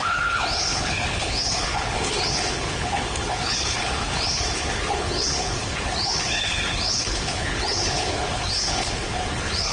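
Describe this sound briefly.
Forest birds calling.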